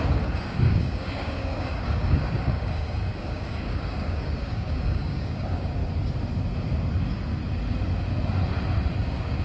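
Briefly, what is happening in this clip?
Distant Airbus A350-900 airliner with Rolls-Royce Trent XWB turbofan engines rolling along the runway after landing: a steady jet-engine rumble.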